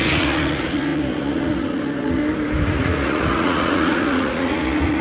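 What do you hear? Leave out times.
A car running close by with a loud engine note held fairly steady, wavering slightly up and down, along with road and tyre noise.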